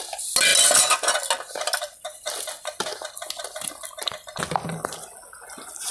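Metal ladle scraping and clinking against a large metal wok while stirring, loudest about a second in, then lighter scrapes and clicks, with one sharp clink near the five-second mark.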